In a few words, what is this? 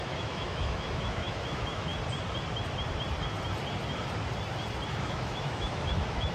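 bird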